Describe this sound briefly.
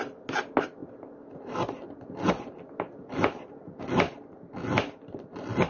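Chef's knife slicing through a knob of fresh ginger onto a plastic cutting board.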